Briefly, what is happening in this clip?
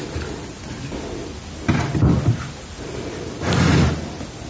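Handling noises of a Bosch GCL 2-15G green laser level on a wooden table: scattered light clicks and knocks.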